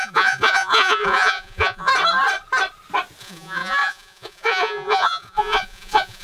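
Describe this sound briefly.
Hunters' goose calls blown in a fast run of Canada goose honks and clucks, working an incoming flock of geese toward the blind.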